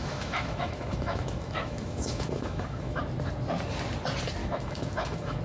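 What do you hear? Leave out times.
Dachshund panting while it plays.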